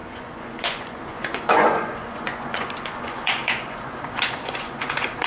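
Scissors snipping at a small plastic packet, then the packet crinkling as it is opened by hand: a string of sharp clicks and short rustles.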